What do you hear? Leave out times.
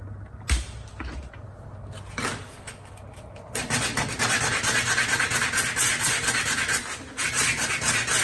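Sandpaper rubbed by hand along a wooden hammer handle.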